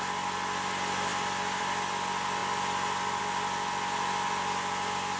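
A newly installed Quincy Q54 5 hp, 60-gallon air compressor, its twin-cylinder pump driven by an electric motor, running steadily while it breaks in without building pressure.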